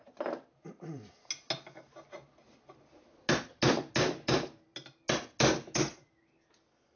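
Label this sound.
axe handle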